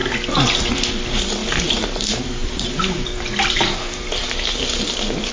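Water running faintly into a plastic tub of dry papier-mâché mix, with a few light knocks of the tub being handled.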